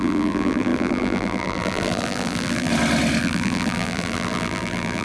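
Twin-turbocharged 2019 Ford Mustang GT's 5.0 V8 through a Corsa exhaust, running at low speed as the car pulls away. It gets louder about two seconds in as it is given some throttle, then eases off, and it is pretty loud.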